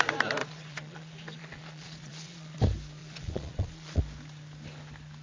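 Four dull, low thumps close together in the second half, over a steady low hum, with a brief murmur of voices at the start.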